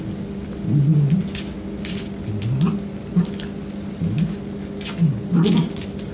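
A Pomeranian sniffing and making several short, low vocal sounds at intervals; the loudest comes about a second before the end.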